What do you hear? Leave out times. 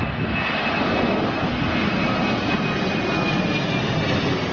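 Twin-engine jet airliner taking off and climbing out overhead.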